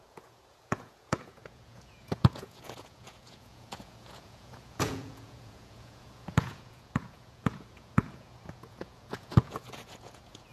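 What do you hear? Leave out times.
Basketball bouncing and footsteps on a concrete driveway: an irregular string of sharp thuds.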